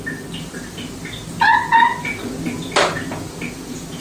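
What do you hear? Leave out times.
A cat giving short meows.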